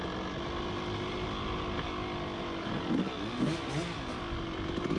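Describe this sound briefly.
2022 Husqvarna TE 150i two-stroke dirt bike engine running under load while trail riding, its pitch rising and falling with the throttle. There are a few short swings.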